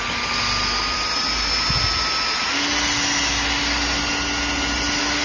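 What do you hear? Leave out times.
Electric power drill running steadily while its twist bit drills out the rivet holding a die-cast toy truck's baseplate, the motor's whine creeping slowly higher in pitch.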